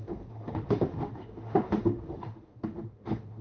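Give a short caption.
Handling noise from packaging: a run of irregular knocks, taps and rustles as a plastic display case and a cardboard box are moved about and set down on a table.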